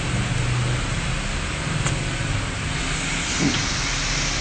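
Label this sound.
machine hum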